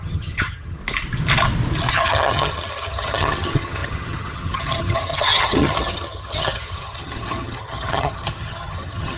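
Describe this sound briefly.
Maple sap pouring from a plastic container into a plastic collection tank, a steady trickle and splash as the tank fills.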